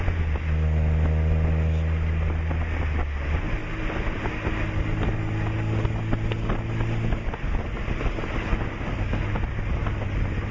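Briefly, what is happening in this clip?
Lada 2107's four-cylinder engine heard right at the tailpipe of its 50 mm sport exhaust with stainless tip while the car drives, with wind rushing over the microphone.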